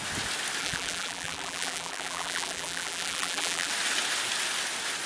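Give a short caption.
Heavy rain pattering down during a storm, swelling and easing in waves.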